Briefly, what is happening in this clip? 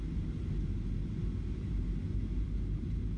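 Cabin noise of a Boeing 737 landing: a steady low rumble of engines and airflow.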